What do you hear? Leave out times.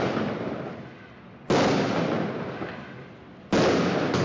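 Black Cat Two Minute Fireworks Show, a 63-shot consumer fireworks cake, firing shot after shot.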